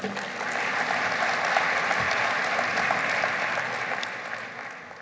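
Audience applauding, a steady clatter of many hands that fades away about five seconds in.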